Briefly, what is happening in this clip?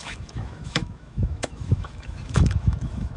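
A knife filleting a cod on a cutting board: irregular scrapes and clicks of the blade, with soft knocks as the fish is handled on the board.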